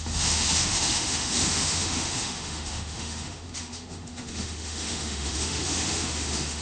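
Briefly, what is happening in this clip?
Hydraulic excavator's diesel engine running steadily while its bucket tears down a wooden house with a corrugated metal roof. Several spells of crunching timber and scraping metal sheeting come over the engine.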